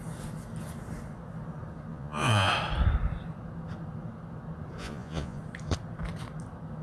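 A person's long sigh, sliding down in pitch, about two seconds in, followed by a soft low bump. A single sharp click comes near the end.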